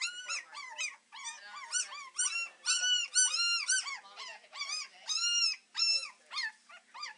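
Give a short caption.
A litter of three-week-old beagle puppies baying and howling together.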